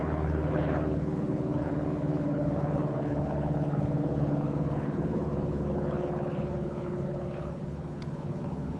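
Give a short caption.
An engine passing by.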